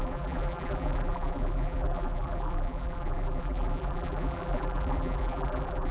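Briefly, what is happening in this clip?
Steady, loud cabin drone of a Boeing 777-200ER airliner in cruise: the rumble of engines and airflow, heaviest in the deep bass. A few faint light clicks sit on top of it.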